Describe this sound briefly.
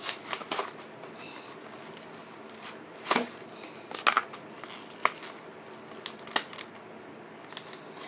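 Plastic toy packaging being handled in the hands: scattered crinkles and sharp clicks at irregular times.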